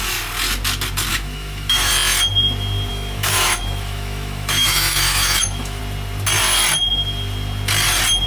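A bench grinder motor hums steadily while a carving axe's steel edge is pressed to the spinning wheel in about seven short passes, each a harsh grinding hiss. The axe is being sharpened.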